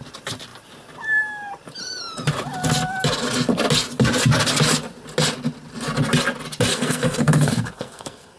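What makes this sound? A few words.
cat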